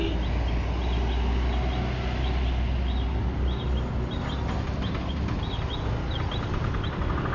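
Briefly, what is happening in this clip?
Riding on a motor scooter.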